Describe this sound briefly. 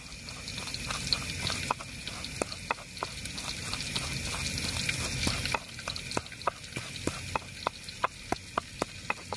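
Stone pestle striking and grinding shallots and garlic in a stone mortar (cobek and ulekan).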